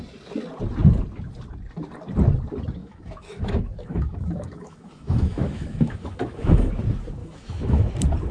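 Wind buffeting the microphone in uneven gusts on a small boat, with water lapping and knocking against the hull; no engine running.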